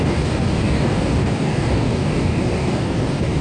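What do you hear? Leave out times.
Atlantic surf breaking on black volcanic rocks: a continuous rush of crashing waves and churning foam.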